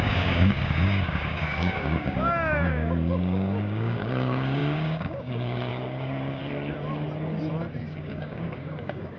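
Mitsubishi Lancer Evolution rally car's turbocharged four-cylinder engine accelerating hard out of a corner. Its pitch climbs and drops in steps through several upshifts as it pulls away, fading toward the end.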